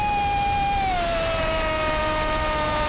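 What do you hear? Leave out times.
Brushless electric motor and propeller of a small flying wing running at cruise, heard from on board as a steady whine over wind hiss.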